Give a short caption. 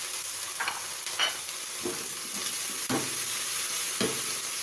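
Pork slices and scallions sizzling in a hot frying pan, a steady hiss.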